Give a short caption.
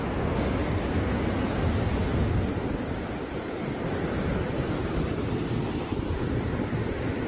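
Steady rushing of fast, turbulent dam outflow water churning past a concrete ledge.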